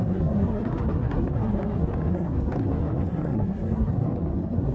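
Speedboat motor running steadily under way, with a constant low hum, mixed with strong wind buffeting the microphone.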